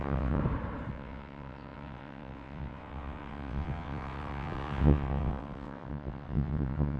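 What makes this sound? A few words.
wind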